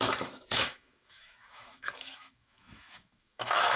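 Paper envelope blank being handled on a plastic score board: two sharp taps about half a second apart, faint rustling, then a louder brushing of the paper near the end as it is laid down on the board.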